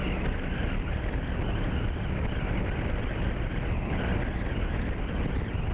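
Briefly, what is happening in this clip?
Yamaha MT-07's parallel-twin engine through an Akrapovic 2-into-1 carbon exhaust, running at road speed under a steady rush of wind on the helmet mic.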